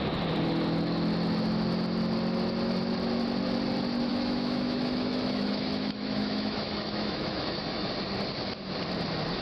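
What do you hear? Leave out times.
Honda Civic engine under sustained hard acceleration, heard from inside the cabin.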